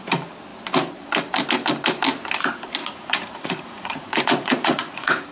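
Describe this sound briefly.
Sharp metal clicks and quick trains of ticks from a small lathe's half-nut lever and its spring-loaded pawls as the lever is worked by hand.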